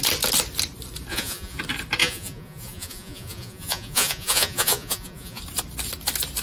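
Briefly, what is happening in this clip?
A deck of oracle cards being shuffled by hand: quick flurries of card flicks and taps in several spells, with short pauses between them.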